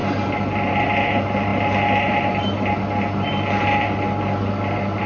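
Farm milk vending machine dispensing into a glass bottle: its pump runs with a steady hum, with a hiss of liquid that swells and fades a few times.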